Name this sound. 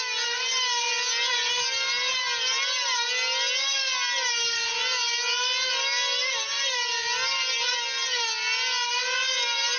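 model airplane engine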